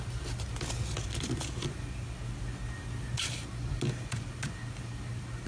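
A strip of printer paper being folded and creased by hand against a wooden table: faint crinkles and a few light taps, the sharpest about four seconds in, over a steady low hum.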